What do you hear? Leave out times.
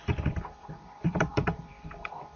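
Typing on a computer keyboard: irregular, separate key clicks, a few at a time with short gaps between them.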